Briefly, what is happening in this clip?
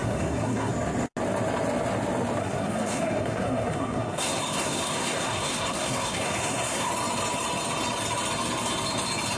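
Non-woven fabric roll cutting machine running loudly and steadily: a steady hum over a dense mechanical hiss.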